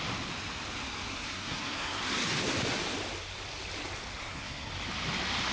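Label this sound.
ocean waves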